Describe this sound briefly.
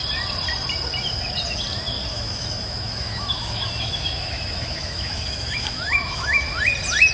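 Rural outdoor ambience: insects keep up a steady high-pitched drone while birds chirp.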